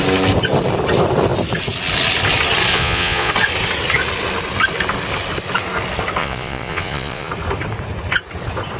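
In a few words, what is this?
floatplane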